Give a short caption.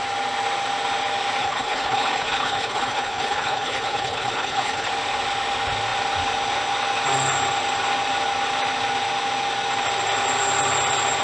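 CNC lathe live milling tool cutting a square on a small steel spacer under a heavy coolant flood.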